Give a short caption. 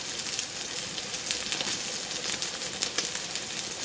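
Whole fish sizzling on a hot flat stone slab over a wood fire, with scattered light crackles.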